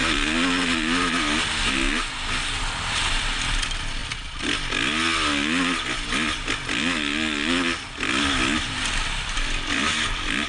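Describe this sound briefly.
Honda CRF450 motocross bike's single-cylinder four-stroke engine, heard from a helmet camera while riding.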